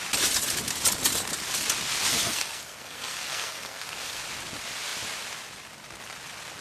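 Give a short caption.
Gusty mountain wind rushing in waves, swelling and dying away several times.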